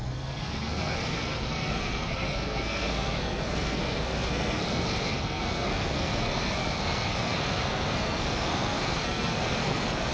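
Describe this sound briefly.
Car driving on a country road, heard from a bonnet-mounted camera: wind buffeting the microphone over a steady rumble of engine and tyres.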